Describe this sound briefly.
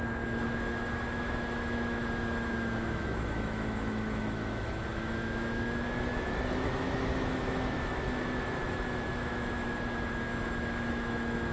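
Electric motor and propeller of a 9 mm foam Yak 55 RC model plane running in flight, heard from on board.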